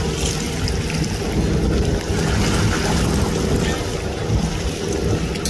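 Outboard motor on a pontoon boat idling as the boat moves slowly off the dock. The low rumble is steady, with wind buffeting the microphone.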